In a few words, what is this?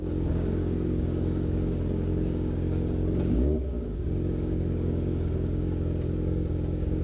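motorcycle exhaust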